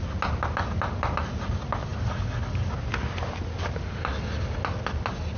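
Chalk writing on a chalkboard: an irregular string of short, sharp taps and scratches as a word is written out.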